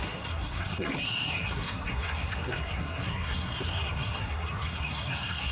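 Young chickens making short, high calls and soft clucks. A steady low background hum runs underneath.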